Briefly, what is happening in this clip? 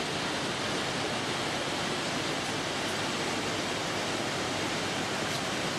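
Steady rush of fast-flowing water, an even hiss-and-roar with no breaks.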